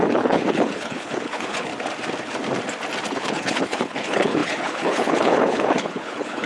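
Wind buffeting the microphone, over the rushing and splashing of choppy water.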